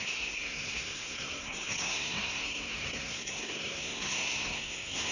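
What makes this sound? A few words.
factory machinery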